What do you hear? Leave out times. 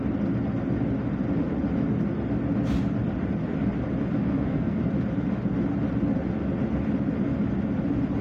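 Green Line Express passenger train running along the track, heard from inside the coach: a steady rumble of wheels and carriage.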